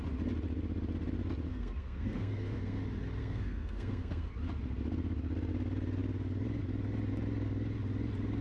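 Adventure motorcycle engine running steadily while riding up a rough, rocky dirt trail. The engine note dips briefly twice, about one and a half and four and a half seconds in.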